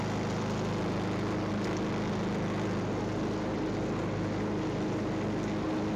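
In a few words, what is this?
lawn mower engine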